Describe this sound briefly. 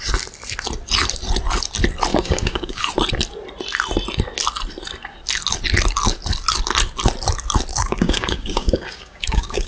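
Close-miked biting and chewing of McDonald's Spicy Chicken McNuggets: the crisp breaded coating crunches in rapid crackles.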